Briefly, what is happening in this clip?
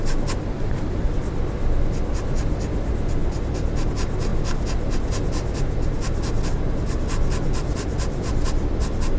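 Graphite pencil scratching on drawing paper in a rapid, even run of short strokes, laying down shading.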